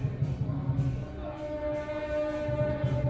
Taipei, Taiwan - Traditional temple festivals
Wanhua District, 貴陽街二段199號